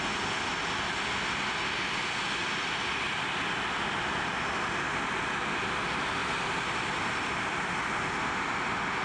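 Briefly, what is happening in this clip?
Jet airliner engines running, a steady loud rushing noise with a faint high whine that holds level without rising or fading.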